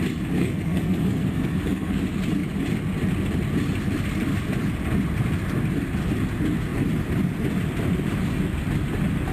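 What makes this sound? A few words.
diesel locomotive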